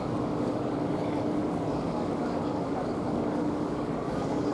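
Outdoor ambience at a station entrance: a steady hum over a continuous wash of background noise.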